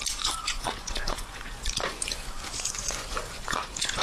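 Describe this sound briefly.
Close-up mouth sounds of eating small shelled sea snails by hand: rapid wet clicks, sucking and chewing.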